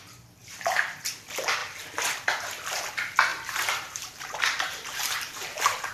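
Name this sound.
water splashing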